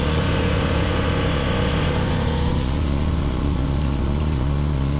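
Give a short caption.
Small outboard motor pushing a solo skiff along at a steady cruise: an even engine drone with water rushing past the hull.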